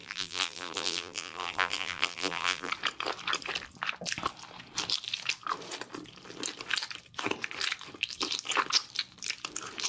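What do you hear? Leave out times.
A person eating mala-sauced pig's trotters (jokbal) close to the microphone.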